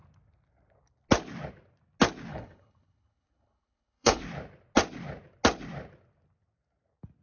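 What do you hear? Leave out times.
Six gunshots fired at a cast iron skillet target.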